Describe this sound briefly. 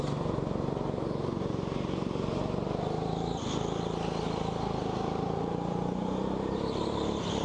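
Petrol go-kart engine heard onboard, running hard for the whole lap, its pitch rising and falling as the driver accelerates and lifts through the corners. Short high squeals from the tyres come now and then in the bends.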